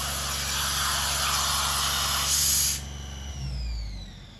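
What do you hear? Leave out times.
Atlas Copco XAS 66 diesel compressor-generator running steadily with a loud hiss of air.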